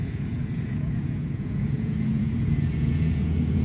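A low, steady engine or motor hum, with a few steady tones, growing a little louder near the end.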